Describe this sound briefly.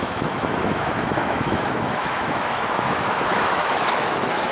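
Steady rush of road and wind noise from travelling in a moving vehicle at speed, with traffic around.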